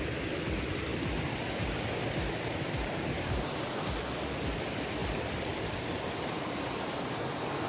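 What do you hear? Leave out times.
Shallow rocky stream rushing over stones and small rapids: a steady, unbroken rush of water.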